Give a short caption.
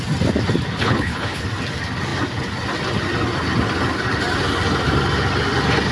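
Vehicle engine running steadily with road noise, heard from aboard a vehicle moving along a rain-wet road.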